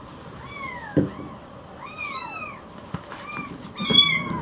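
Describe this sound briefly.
Very young kittens mewing over and over.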